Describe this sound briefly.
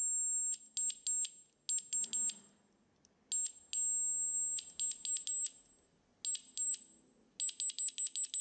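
Homemade Morse code oscillator's speaker beeping a single very high-pitched tone, keyed on and off by a microswitch in long and short beeps (dashes and dots), including a quick run of about five dots.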